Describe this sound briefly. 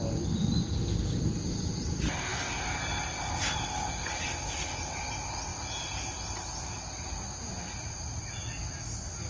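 Steady insect chorus, a high even drone.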